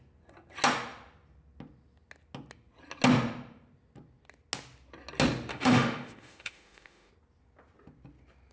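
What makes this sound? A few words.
dent puller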